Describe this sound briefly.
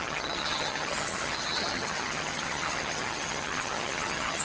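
Creek water running steadily, with birds chirping now and then over it.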